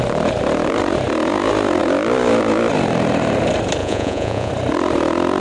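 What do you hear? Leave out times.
On-board sound of a KTM 450 XC-F single-cylinder four-stroke dirt bike engine under hard riding, its pitch rising and falling as the throttle opens and closes.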